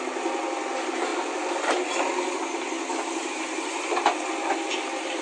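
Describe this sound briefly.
JCB 3DX backhoe loader's diesel engine running steadily under load while the backhoe arm digs.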